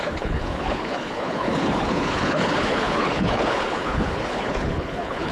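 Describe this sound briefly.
Small sea waves washing onto a sandy beach, with wind rumbling on the microphone.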